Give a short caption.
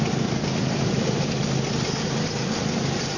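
Riding lawn mower engines running steadily at racing speed, a constant drone with a steady hiss over it.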